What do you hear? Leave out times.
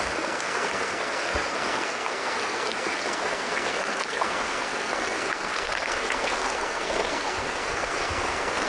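River water rushing steadily over a stony bed, heard close up.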